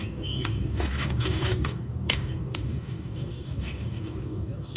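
A ruler's edge chopping jelly slime into small pieces on a marble floor, with a few sharp clicks as the edge strikes the stone.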